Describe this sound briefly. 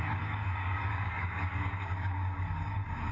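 Abarth 500 Assetto Corse race car heard from inside its stripped cabin under a steady heavy low rumble. Its turbocharged four-cylinder engine runs hard at racing speed, swelling and easing as the driver comes off and back on the throttle for corners.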